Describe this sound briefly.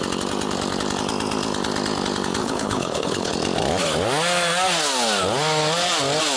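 ZimAni two-stroke gasoline chainsaw at work, revved up and down again and again in short bursts.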